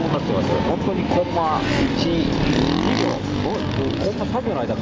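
Yamaha WR450F single-cylinder four-stroke engine revving up and down again and again, in quick bursts of throttle as the bike is flicked through tight turns.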